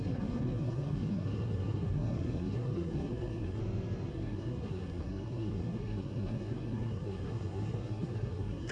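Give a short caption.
Fendt 720 tractor's six-cylinder diesel running steadily under load while pulling a reversible plough, heard from inside the cab, its note shifting slightly a couple of times.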